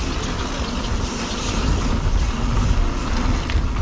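Mountain bike rolling fast down a paved alley: a steady rush of tyre noise on the pavement with wind rumbling on the bike-mounted camera.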